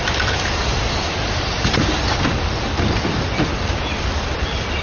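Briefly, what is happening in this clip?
Sticks being gathered and knocked together as they go into a wood carrier, with footsteps and small crackles on the forest floor.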